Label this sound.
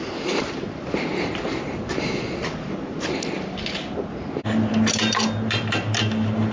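metal clinks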